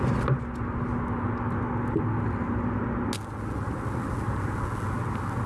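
High-voltage Lichtenberg wood-burning rig running, its probe arcing into wet pine as the fractal burns: a steady electrical hum with two sharp snaps, about half a second and one and a half seconds in. One tone of the hum drops out about three seconds in.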